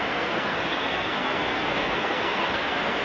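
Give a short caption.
Steady rush of river current flowing over a shallow stony bed.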